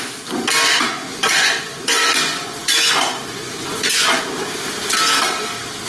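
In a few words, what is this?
spatula on wok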